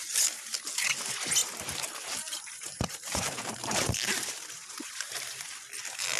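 Large leaves rustling and crackling as the plants are brushed aside and handled, with a few sharper snaps about two and a half and three and a half seconds in.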